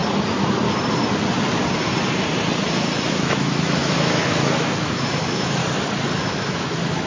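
Steady outdoor background noise, a low hum under a hiss, with a short high chirp repeating about once a second.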